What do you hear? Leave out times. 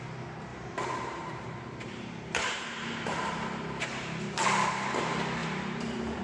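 Badminton rally.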